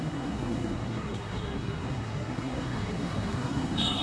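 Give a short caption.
City street traffic.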